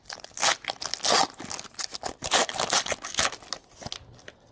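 Foil trading-card pack wrapper being torn open and crinkled by hand: a run of irregular crackling and tearing that stops near the end.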